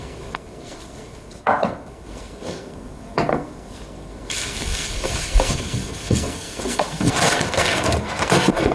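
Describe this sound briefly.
Ceramic plates and bowls clinking and knocking as they are lifted from and set down on wooden cabinet shelves.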